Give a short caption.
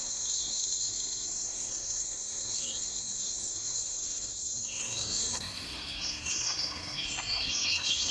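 A steady high-pitched insect trill, like crickets.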